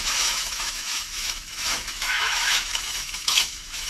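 Clear plastic wrap crinkling and rustling as a plastic-wrapped bundle of truck muffler guards is handled and pulled open, with a sharper crackle about three and a half seconds in.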